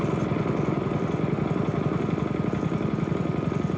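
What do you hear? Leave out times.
Fast, continuous mechanical rattle over a steady high hum.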